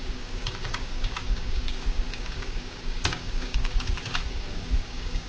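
Irregular clicks of a computer mouse and keyboard, over a steady low hum; the sharpest click comes about three seconds in.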